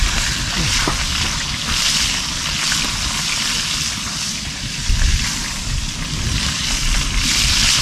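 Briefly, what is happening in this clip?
White-winged doves frying in hot oil: a steady sizzle with occasional small pops and crackles.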